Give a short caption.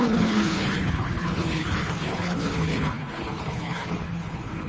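A pack of GT race cars, among them a Corvette and an Aston Martin, passing one after another. Each engine's pitch drops as it goes by.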